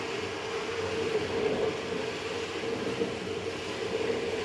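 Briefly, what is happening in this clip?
Steady background hum with hiss, even in level throughout, with a steady mid-pitched tone in it.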